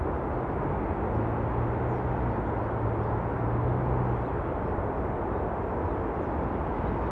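Steady, distant city traffic noise, with a low hum joining in between about one and four and a half seconds in.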